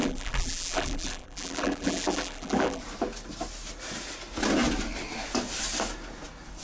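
Thin aluminium fuel-tank sheet being flexed and bent by hand at its corners on a workbench: scattered light knocks and rubbing of the sheet metal, with a louder knock just before four and a half seconds in.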